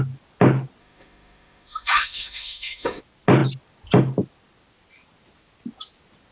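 About five separate knocks and thumps of objects being handled on a wooden table, with a brief rustle or scrape about two seconds in.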